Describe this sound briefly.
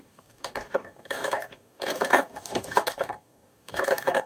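Clear plastic treat ball with small loose pieces inside, rolling and rattling on a wooden tabletop as a rosy-faced lovebird pushes it with its beak.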